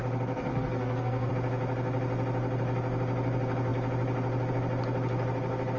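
Steady low hum, even and unbroken, with a buzzy edge.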